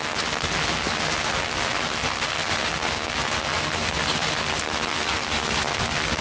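Rain falling on wet cobblestones and paving: a steady rustling hiss with scattered ticks of individual drops.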